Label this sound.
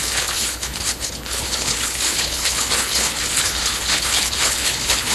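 food handling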